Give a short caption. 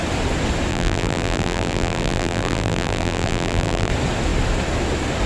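Steady rain, an even hiss with no single drops standing out.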